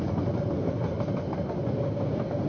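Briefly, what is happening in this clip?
Freight train wagons rolling past on the rails: a steady loud rumble of wheels on track with a faint clickety-clack and a steady whine through it. The sound thins as the last wagon goes by.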